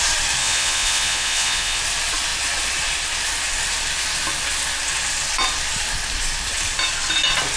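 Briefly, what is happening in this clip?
Fresh tender tamarind leaves sizzling in hot oil in a steel kadai.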